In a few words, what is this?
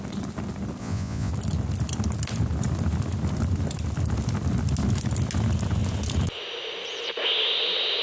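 radio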